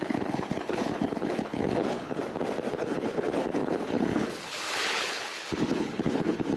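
A 30 mm fireworks battery (cake) firing a rapid volley of shots, with a brief hissing crackle about four and a half seconds in. The launches stop about six and a half seconds in and the sound dies away.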